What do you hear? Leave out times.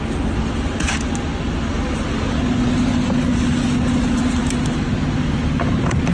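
A steady low hum.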